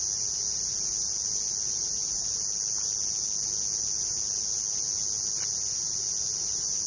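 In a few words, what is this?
insects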